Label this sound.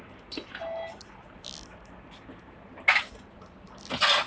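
card reader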